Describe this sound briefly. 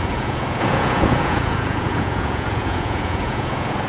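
A road vehicle's engine running steadily on the move, with steady road and wind noise.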